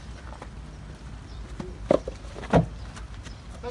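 Two sharp knocks, about two seconds in and again half a second later, at a fishing boat's wooden launching cradle; the second is louder, with a low thud. A low steady rumble runs underneath.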